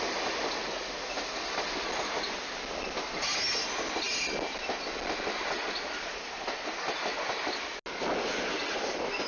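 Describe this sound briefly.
Grain hopper wagons of a freight train rolling past close by, their steel wheels clattering steadily on the rails.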